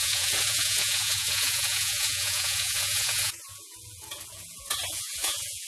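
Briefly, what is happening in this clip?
Celery tipped into hot oil and garlic in a wok, sizzling loudly, with a metal spatula scraping and clicking against the pan as it is stir-fried.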